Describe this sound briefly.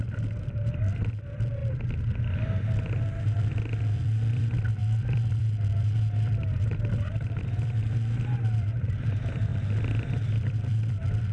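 Off-road vehicle's engine running continuously while driving, a deep steady drone with a higher whine that wavers up and down with the revs.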